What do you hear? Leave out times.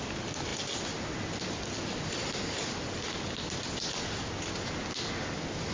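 Sheet of Kami origami paper being folded and shaped by hand.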